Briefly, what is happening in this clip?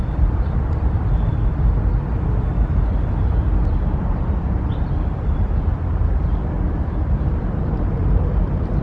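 Steady low rumbling outdoor background noise, with a few faint short high chirps now and then.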